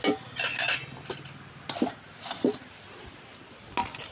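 Steel cookware and a metal spatula clinking and knocking together, about five sharp clinks spread out over a few seconds.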